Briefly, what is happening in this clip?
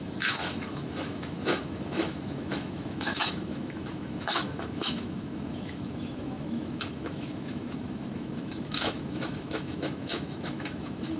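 Eating sounds: crunching bites of fried chips and chewing of poha, with a steel spoon clinking and scraping against a stainless steel plate.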